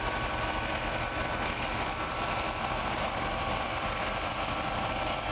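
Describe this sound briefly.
Diesel engines of a Caterpillar asphalt paver and a dump truck running steadily as the truck unloads asphalt into the paver, with a steady high whine over the engine sound.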